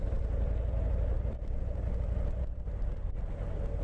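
Harley-Davidson Street Glide Special's V-twin engine running steadily while the bike is ridden along, a continuous deep rumble.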